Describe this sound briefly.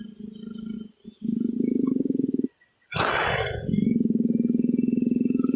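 Leopard growling.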